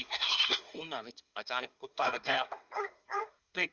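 Goat-like bleating: a long wavering call near the start, then several shorter bleats with short gaps between them.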